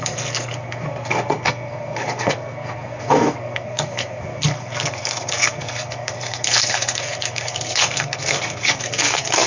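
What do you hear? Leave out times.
Foil trading-card pack being handled and torn open by hand.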